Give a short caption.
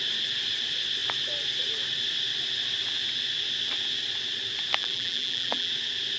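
Steady, unbroken high-pitched insect chorus.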